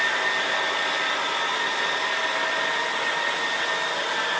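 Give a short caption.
Shark Rotator upright vacuum running on shag carpet with a steady motor whine.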